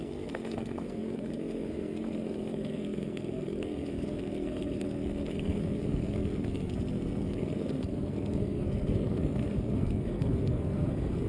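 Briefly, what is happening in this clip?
Mountain bike rolling downhill on a dirt road: a steady rumble of tyres and frame vibration with wind on the mounted camera's microphone. A humming tone drifts slowly up and down in pitch, and a few light knocks come from bumps in the track.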